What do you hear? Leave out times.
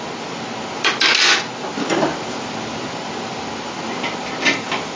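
Metal tools clattering against metal.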